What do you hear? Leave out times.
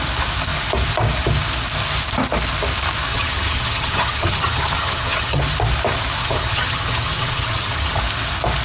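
Sliced onions and ground spices sizzling softly in oil in a non-stick wok, with scattered scrapes and taps of a spatula as they are stirred.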